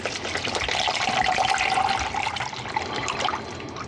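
Water poured from a plastic bottle into a paper cup, splashing and glugging irregularly; the pour grows louder, then dies away about three and a half seconds in.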